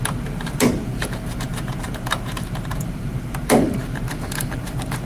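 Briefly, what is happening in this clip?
Small scattered clicks and taps of wire ends and a small screwdriver working a boiler control's terminal block.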